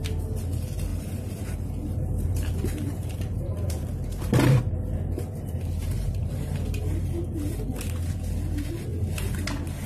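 A soaked sand-cement block crumbling by hand into a bowl of muddy water: gritty crunching and small crackles as lumps break off and drop in. There is one loud thump about halfway through.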